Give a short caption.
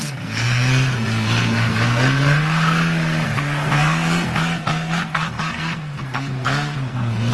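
Engine of a modified off-road 4x4 revving up and down again and again as it works through deep mud.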